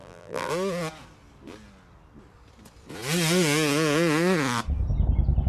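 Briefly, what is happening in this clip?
Motocross dirt bike engine revving in repeated bursts, its pitch rising and falling as the rider works the throttle, with short lulls between.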